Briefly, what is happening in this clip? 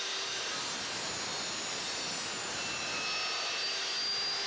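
Evolution 15-inch cold cut saw cutting square cut through 1-inch square metal tubing.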